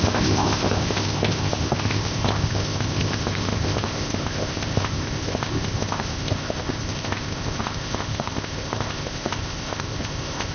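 Light rain falling: a steady soft hiss with scattered drops pattering.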